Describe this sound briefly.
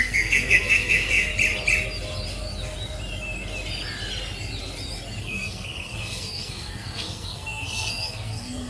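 Several birds calling and chirping.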